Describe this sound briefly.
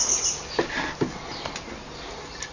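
Knife slicing a grilled bone-in sirloin steak on a wooden chopping board, the blade knocking and clicking on the board at irregular moments. Birds chirp now and then in the background.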